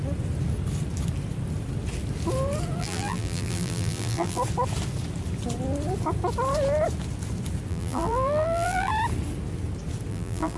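Backyard hens clucking and calling as they forage: a handful of drawn-out calls that rise in pitch, the longest a little past the middle, and short runs of quick clucks in between.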